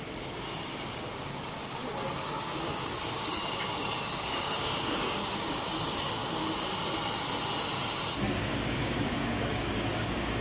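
Sound module of a radio-controlled Scania truck model playing diesel truck engine noise as it drives, over the din of a crowded exhibition hall. About seven and a half seconds in, the sound changes abruptly to a lower, steady engine drone.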